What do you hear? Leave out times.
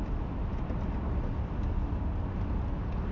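Steady low rumble of road and engine noise from a moving car, heard from inside the cabin.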